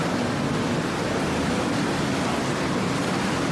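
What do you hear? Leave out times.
Whirlpool tub jets running, water churning and bubbling with a steady, even rush.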